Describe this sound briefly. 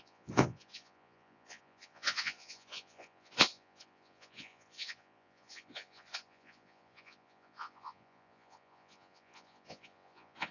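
A sealed box of trading cards being handled and opened by hand: crinkling of plastic wrapping and rustling, scraping cardboard, in irregular crackling bursts with scattered clicks, over a faint steady hum.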